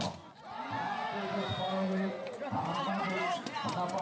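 A volleyball is struck hard at the net just after the start. From about a second in, players and spectators shout and cheer together as the rally ends.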